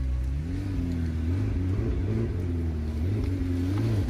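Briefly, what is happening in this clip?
Sports car engine running at low revs while creeping along slowly, its pitch rising and falling with light touches of throttle.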